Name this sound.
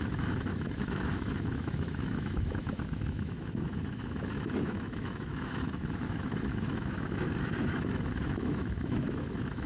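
firework fountain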